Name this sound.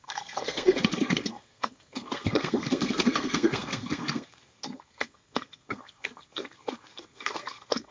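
water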